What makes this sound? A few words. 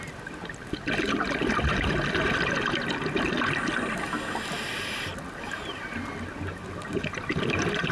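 scuba bubbles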